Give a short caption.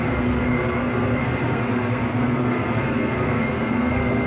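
Elevator car travelling down, with a steady hum and a thin high whine from its drive and ventilation.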